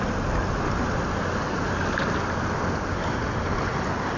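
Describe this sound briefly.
Steady wind and water noise.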